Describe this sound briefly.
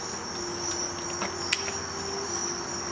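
Crickets chirping steadily in a high, even trill.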